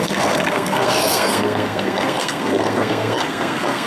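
Road traffic noise from outside, with a hiss that swells and fades between a half and one and a half seconds in. Small wet clicks of rice being mixed by hand on a plate and chewed sound throughout.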